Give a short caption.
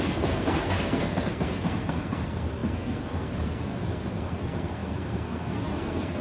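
Freight train of autorack cars rolling past close by.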